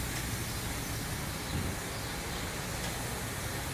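Steady rushing noise of grain pouring out of a trailer into a receiving-pit grate, over a low machinery hum. A brief low thump comes a little before the middle.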